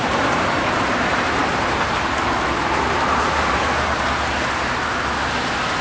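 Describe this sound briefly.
Steady thunderstorm rain falling, an even hiss with no thunder.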